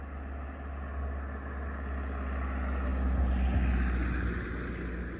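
A car driving past on the street, its engine and tyre noise building to a peak about three seconds in and then fading away.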